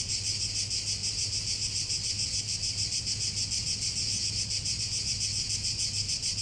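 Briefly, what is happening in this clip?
A steady, dense chorus of cicadas buzzing in the trees, a fast pulsing high buzz that does not let up, over a faint low rumble.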